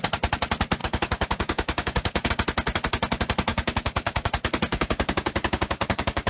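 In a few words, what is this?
machine gun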